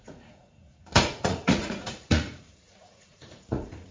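Stainless-steel Fagor pressure cooker being unlocked and its lid lifted off: several sharp metal clunks and clatters, a cluster a little over a second in, another a second later and a last one near the end.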